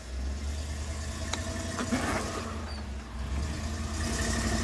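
Early Ford Bronco's engine running at low revs as the truck crawls over rocks. There is a single click about one and a half seconds in, and the sound grows louder near the end as it works forward.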